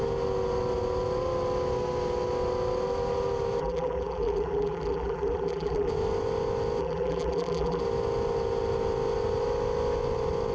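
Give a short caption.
A hexacopter's six 2300 kV brushless motors and propellers buzzing in flight, heard from on board. The several close whines waver and shift in pitch together as the throttle changes, over a low rushing noise.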